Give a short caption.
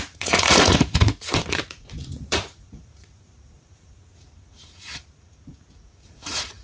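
A 2019 Topps Heritage High Number baseball card pack being torn open.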